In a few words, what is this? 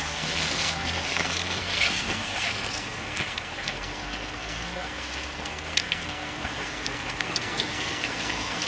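voices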